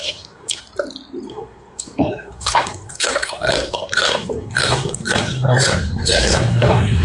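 Close-miked wet biting and chewing of spicy tam sua (papaya salad with khanom jeen rice noodles) and crisp fresh lettuce leaves, a rapid run of smacking, squishing mouth clicks. Fairly quiet for the first two seconds, then the chewing comes in thick and fast.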